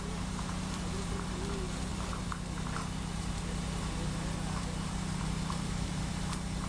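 Electric arc welding on a structural steel beam, the arc crackling and sizzling steadily, over the constant hum of an engine running.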